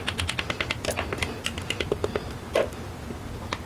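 Clear melted glycerin soap poured from a plastic measuring cup into a silicone loaf mold: a quick run of small sharp clicks and ticks that thins out after about a second and a half, followed by two louder single ticks.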